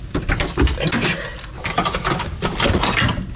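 Irregular clicks and knocks of hand tools and metal parts being worked on the underside of a car, loosening parts around the front subframe and steering shaft.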